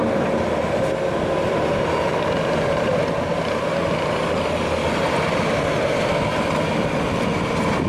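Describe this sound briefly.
Bobcat T740 compact track loader's diesel engine running steadily under load as the machine drives and turns on gravel, with the rumble and clatter of its tracks. A steady high hum runs through it the whole time.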